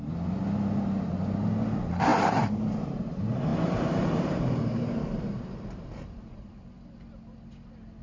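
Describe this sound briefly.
A motor vehicle engine running.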